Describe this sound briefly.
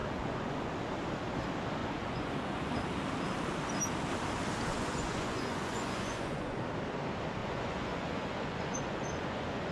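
A fast-flowing river rushing steadily, a loud continuous wash of water noise.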